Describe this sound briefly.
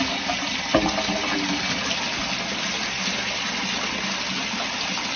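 Waste water gushing steadily through the open channel of a drain inspection chamber.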